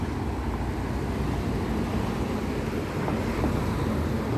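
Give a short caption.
Street traffic with a motor vehicle's engine accelerating.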